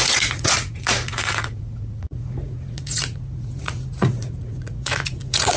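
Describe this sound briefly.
Crinkling and tearing of thin plastic shrink wrap as it is peeled off a plastic capsule ball, with scattered clicks and taps of the hard plastic tube and ball.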